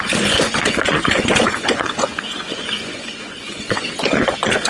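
Mountain bike clattering down a rocky trail: tyres crunching and knocking over rock and dirt, with the chain and frame rattling. Rapid, irregular knocks throughout, busier at the start and again near the end.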